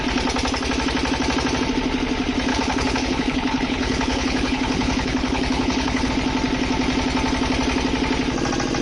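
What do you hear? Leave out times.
Field Marshal single-cylinder stationary diesel engine coming up to speed after starting.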